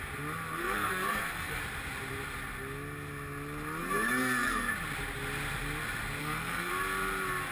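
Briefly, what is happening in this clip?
Snowmobile engine running under throttle.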